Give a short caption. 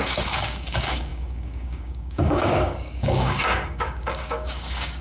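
A puzzle-mat kit being unboxed by hand: a run of knocks, scrapes and rustles as the cardboard box is handled and the felt mat, fabric storage bag and plastic-wrapped parts are pulled out.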